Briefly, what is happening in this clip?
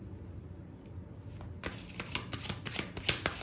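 Tarot cards being shuffled in the hands.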